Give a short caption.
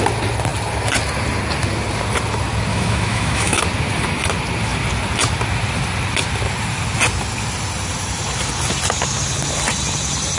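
Goat biting and tearing at a piece of corrugated cardboard.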